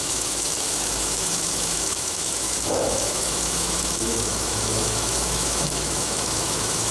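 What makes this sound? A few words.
frying food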